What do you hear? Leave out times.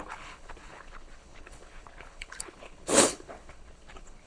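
Close-miked eating of chewy wide Chinese glass noodles in spicy tteokbokki sauce: wet mouth clicks and smacks of chewing throughout.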